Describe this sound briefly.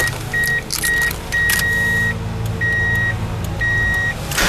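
The car's warning chime beeps repeatedly at one pitch while a key jingles and clicks into the ignition of a supercharged Mazda MX-5 Miata.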